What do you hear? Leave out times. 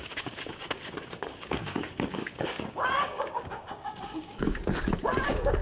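Frightened shouts and cries from people fleeing.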